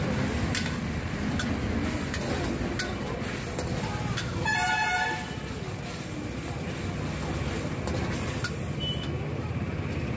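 A ladle stirs and clicks against a wok as the sauce bubbles over a gas burner, under a steady rush. A vehicle horn honks loudly about four and a half seconds in and briefly again near the end.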